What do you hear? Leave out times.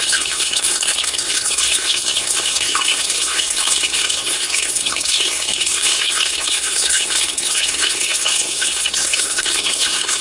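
Water trickling and dripping steadily, a continuous fine hiss with tiny splashes.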